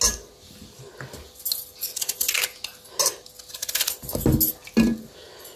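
Scattered light knocks, clicks and scrapes of kitchen prep as thick chunks of potato are handled and put into a cooking pot.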